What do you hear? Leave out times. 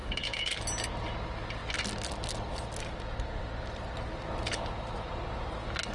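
Steel recovery chain clinking and rattling in short irregular bursts as it is handled, over the steady low hum of a heavy truck engine idling.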